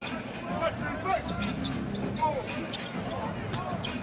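Basketball being dribbled on a hardwood arena court, with a low murmur of crowd and arena noise and scattered short squeaks and ticks. The sound drops out briefly at an edit just after the start.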